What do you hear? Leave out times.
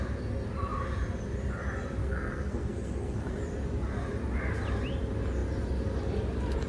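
Crows cawing.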